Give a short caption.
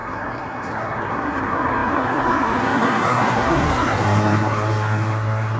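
Boeing 747-400's four jet engines on approach with gear down.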